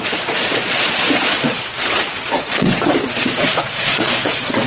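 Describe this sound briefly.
Plastic bags and cardboard rustling and crinkling as items are handled and unpacked.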